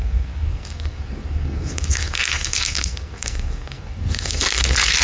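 Clear plastic wrap around a boxed Zippo lighter crinkling as the box is handled and turned over, in two spells of rustling: about one and a half seconds in, and again near the end.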